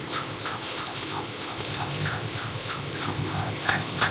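Plastic spatula stirring and scraping a thick, cooking burfi mixture of gram flour, sugar, coconut and ghee in an aluminium kadai, in quick repeated strokes. It is stirred without pause to keep it from sticking to the bottom.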